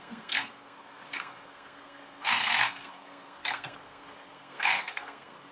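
Metal clanks and rattles from a perforated hexagonal barrel of bolts and its frame as the barrel is lifted out of a tank of liquid. There are about half a dozen separate knocks, the longest and loudest a rattle about two and a half seconds in.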